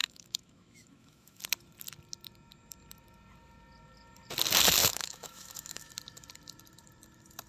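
Rustling and crackling of nylon tent fabric and sleeping bag as a person shifts about inside a small tent, with scattered small crackles and one louder rustle about four and a half seconds in.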